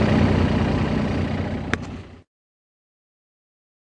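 Machine engine idling steadily, with one sharp click about two seconds in; the sound then cuts off abruptly into dead silence.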